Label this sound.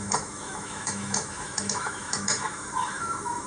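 train whistle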